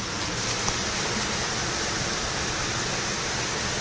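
Steady, even rushing hiss with no distinct events or changes.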